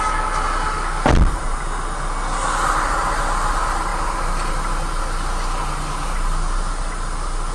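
Steady low running noise of a stopped car's idling engine, heard through a dashcam inside the car, with one loud, sharp thump about a second in.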